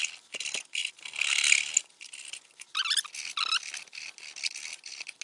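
Hand file rasping back and forth over the freshly cut ends of a motorcycle's metal exhaust-hanger tubes in a series of separate strokes, a few with a high squeal of file on metal. The file is deburring the cut edges.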